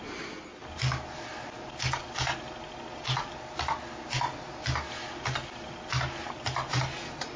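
A wall light switch clicks once, then keys on a computer keyboard are typed in irregular bursts of clicks, a few keystrokes at a time, as a web address is entered.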